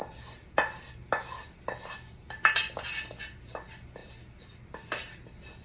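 Wooden spatula scraping and knocking against the inside of a skillet, a string of irregular light knocks and scrapes, as thick cream sauce is scraped out of the pan.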